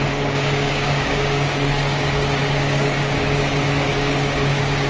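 Steady low mechanical hum with a fainter higher tone over it, unchanging throughout: room tone.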